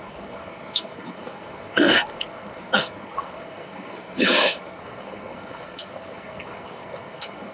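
Someone eating cold acorn-jelly soup (muksabal) from a metal bowl held at the mouth. A short loud slurp comes about two seconds in and a longer slurp about four and a half seconds in, with a click in between and faint clicks of chopsticks against the bowl.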